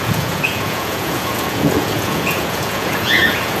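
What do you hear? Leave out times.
Steady rain falling.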